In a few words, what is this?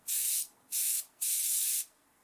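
airbrush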